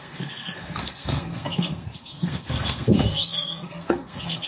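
Small finches moving about an aviary flight: soft knocks and wing flutters as they hop between the perch and the seed feeder, with one short high chirp a little after three and a half seconds.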